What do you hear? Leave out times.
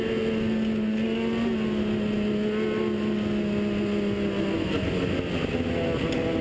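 Ski-Doo 600 SDI two-stroke twin snowmobile engine, fitted with a Dynoport pipe and a Barker's Big Core exhaust, running under way on the trail. Its pitch rises and falls again and again as the throttle is opened and eased.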